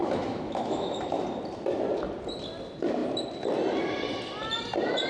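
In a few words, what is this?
tennis ball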